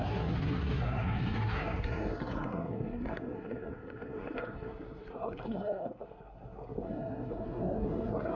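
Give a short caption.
Water rushing and splashing along a water slide, loud and close on the microphone, with a rider's wordless yells over it.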